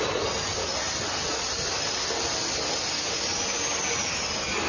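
Steady loud machinery noise of a motorcycle exhaust factory at work: a continuous hiss and rumble with a faint high whine that slowly rises and falls.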